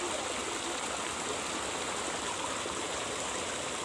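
Shallow river water flowing steadily over rocks in a small riffle.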